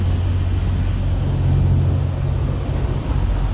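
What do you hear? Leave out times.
Heavy diesel engine idling with a steady low hum.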